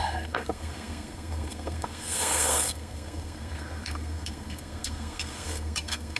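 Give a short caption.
Metal spoon scraping and clinking in a small stainless-steel bowl.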